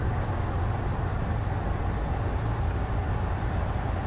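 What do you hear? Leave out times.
Mitsubishi Fuso Aerostar city bus (2PG-MP38FK), with its four-cylinder diesel, running through a road tunnel, heard from inside the cabin: a steady rumble of engine and tyres.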